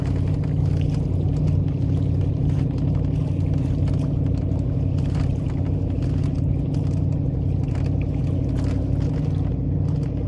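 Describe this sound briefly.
Single-engine floatplane passing low overhead.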